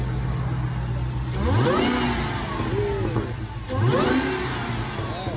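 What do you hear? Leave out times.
Dodge Challenger SRT's supercharged V8 idling.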